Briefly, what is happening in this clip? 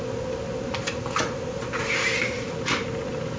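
Tarot cards dealt one at a time onto a cloth-covered table: irregular sharp clicks as cards are flipped and set down, with soft swishes of cards sliding into place. A steady faint hum runs underneath.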